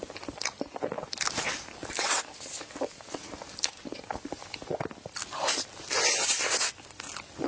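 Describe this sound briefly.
Close-miked mouth sounds of someone biting and chewing a matcha crepe cake.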